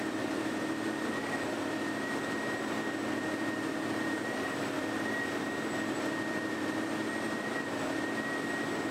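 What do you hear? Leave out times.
Concrete pump running steadily while concrete is pumped through its hose: a constant engine drone with a high, steady whine.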